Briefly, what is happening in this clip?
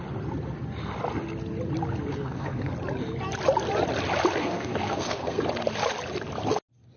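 Shallow seawater sloshing and splashing around legs as a man and two small children wade, with wind rumbling on the microphone.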